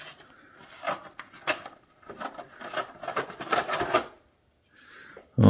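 Scattered light clicks and rubbing of 3D-printed plastic parts being handled, as a printed former is worked into the rim of a printed fuselage shell.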